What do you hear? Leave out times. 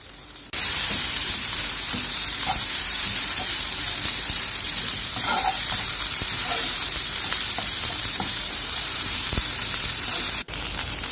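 Sliced onions, green chillies and curry leaves sizzling in a frying pan while being stirred with a spatula.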